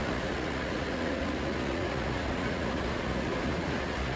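Scania-chassis Alexander Dennis Enviro 300 single-deck bus under way, heard from inside the passenger saloon: steady engine and road noise with a low hum.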